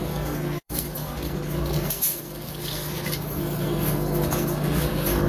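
Hot water poured from a steel pot into a pressure cooker of cooking chicken curry, a hissing splash over a steady low hum. The sound cuts out for an instant about a second in.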